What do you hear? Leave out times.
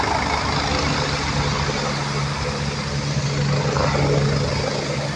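Helicopter descending and touching down.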